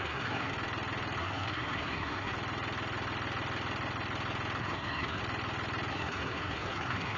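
Farm tractor's diesel engine running steadily at low revs while it powers a tractor-mounted crane holding a concrete power pole.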